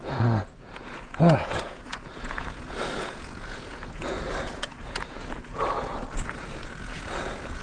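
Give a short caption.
Mountain bike rolling fast down a dirt singletrack: tyre noise on the dirt with frequent knocks and rattles of the chain and frame over bumps, and a few short vocal sounds from the rider.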